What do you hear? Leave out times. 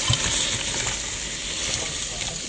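Braised pork belly in thick soy-braising sauce bubbling in a clay pot, with sharp pops of bursting bubbles.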